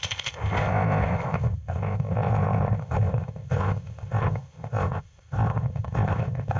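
A MacDev Drone2 paintball marker fires a fast string of shots in the first half-second. Rough, rushing noise with a low rumble follows, swelling and fading about once a second.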